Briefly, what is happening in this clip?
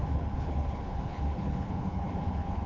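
Interior of a Northern class 323 electric multiple unit running at speed.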